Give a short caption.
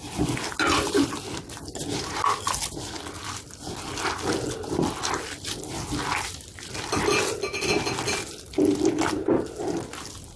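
Hand kneading raw minced meat with rice, tomato paste and pepper paste in a glass bowl: irregular wet squelching and squishing as the mixture is squeezed and turned.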